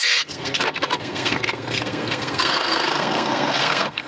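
Woodturning shop sounds: a cordless drill drives screws into a wooden disc near the start, then a wood lathe motor runs with a tool scraping on the spinning wood.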